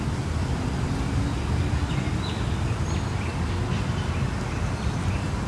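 Urban park ambience: a steady low rumble of distant city traffic, with a few short bird chirps in the middle.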